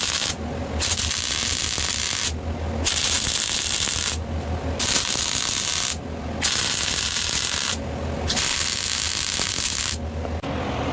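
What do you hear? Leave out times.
Welding arc crackling in a string of welds on clamped steel plate assemblies: several short tack bursts first.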